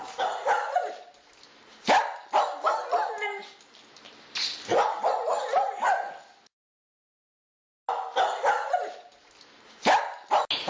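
Small dog barking and yipping in repeated short bursts, broken by a sudden total silence a little past halfway before the barking starts again.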